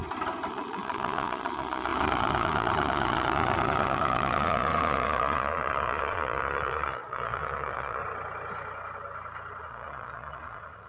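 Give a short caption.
Swaraj 735 tractor's 39 hp three-cylinder diesel engine running under load as it pulls a tine cultivator through the soil.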